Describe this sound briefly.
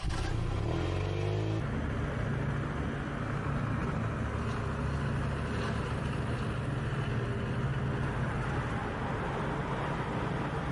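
Homemade miniature tractor's motor running steadily with a low hum as it pulls a tined cultivator through loose soil.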